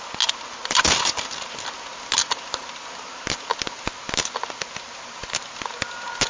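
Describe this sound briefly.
Hobby nippers snipping small plastic model-kit parts and trimming gates: a run of sharp, irregular clicks and snaps.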